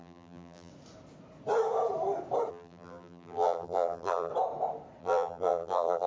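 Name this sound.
dog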